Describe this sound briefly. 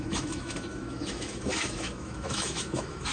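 Water running and trickling from a pump-fed return pipe into a pond, with scattered sharp clicks and taps over it.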